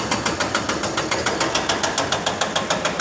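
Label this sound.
hydraulic breaker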